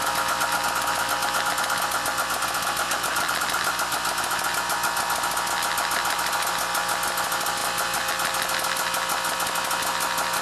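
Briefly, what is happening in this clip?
2212-6 2200KV brushless outrunner motor driven by a 30 A ESC, running loud and steady with a fast rattling pulse while the hydraulic press ram squeezes it.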